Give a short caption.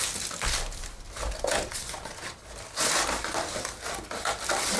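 A sealed box of trading cards being unwrapped and opened by hand: irregular crinkling of wrapping and tearing of the box's cardboard flap.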